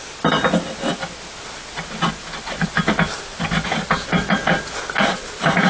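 Irregular metal clicks and light knocks, growing busier after the first couple of seconds, as the steel gland of a hydraulic tilt cylinder is pushed into and drawn out of the honed cylinder barrel to test its fit.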